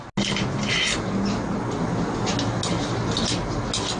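Bolts holding a brush cutter's muffler being undone with a hand tool: metal scraping and rubbing with a run of sharp clinks. It starts suddenly a moment in.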